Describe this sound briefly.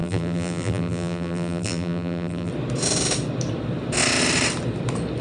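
Close-up eating sounds: crackly chewing of crispy homemade pizza crust and fries, with a few short, louder sounds.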